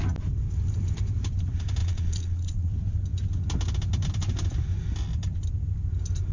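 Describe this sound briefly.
Light metallic clicks and rattles of a metal hook remover being worked to free a hook from a fish's mouth, over a loud, steady low hum.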